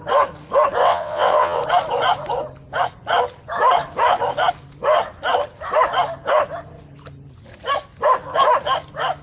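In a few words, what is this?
dog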